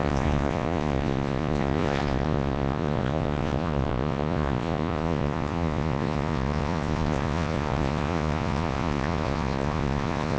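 Steady rush of a shallow river riffle flowing fast over stones, with a low rumble of wind on the microphone.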